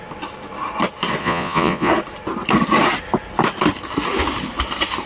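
Scissors cutting the packing tape on a cardboard shipping box: a few irregular sharp snips and clicks, with cardboard knocks and rustles between them.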